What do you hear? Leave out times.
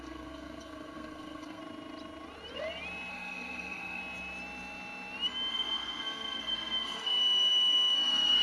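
Electric drive motors of a radio-controlled Hitachi 870 model excavator whining steadily as its tracks and boom move.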